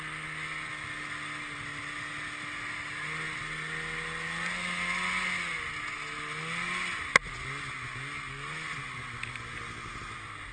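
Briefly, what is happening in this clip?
Polaris snowmobile engine heard from on board, running under throttle with its pitch rising and falling several times as the rider speeds up and eases off, over a steady hiss.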